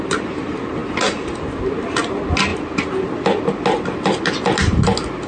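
Irregular clicks and light knocks of a screwdriver working inside a plastic fibre-optic termination box while the fibre cable is fitted into it, coming faster in the second half.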